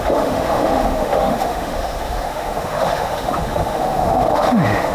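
River water flowing and lapping steadily around a stalled motorcycle and the people standing in the current.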